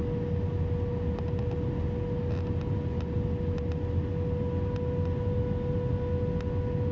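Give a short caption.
Cabin noise inside an Airbus A320 on approach: a steady rumble of airflow and its IAE V2500 turbofan engines, with a constant hum tone held throughout.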